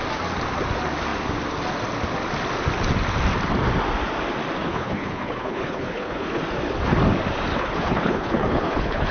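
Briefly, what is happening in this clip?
Fast river water rushing over boulders in a shallow riffle, a steady loud wash, with gusts of wind buffeting the microphone in uneven low rumbles.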